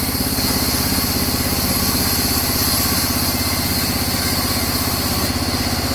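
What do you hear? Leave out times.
A vertical band sawmill running steadily, its blade sawing lengthwise through a long, crooked mahogany log.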